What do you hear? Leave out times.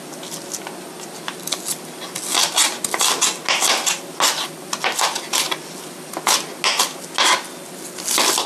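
Chef's knife chopping onion on a plastic cutting board.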